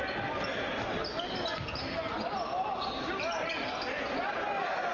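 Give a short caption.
A basketball game in a gymnasium: a ball bouncing on the hardwood court amid a steady mix of indistinct voices from players and spectators.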